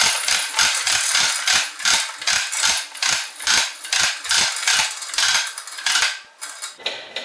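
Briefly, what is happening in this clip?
Retractable air hose reel turning as the hose is pulled off.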